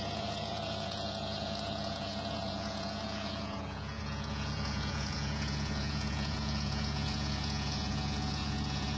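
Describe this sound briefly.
Heavy truck engine running steadily under load at road speed.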